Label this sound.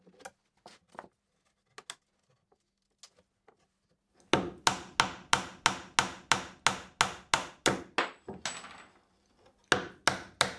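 jigsaw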